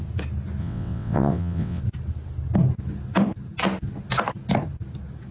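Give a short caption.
Close-up handling sounds of cosmetic packaging, including a compact case.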